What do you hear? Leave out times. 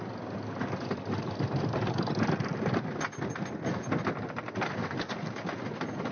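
Wooden roller coaster train, from a Philadelphia Toboggan Company coaster, rolling out of the station and climbing the chain lift hill.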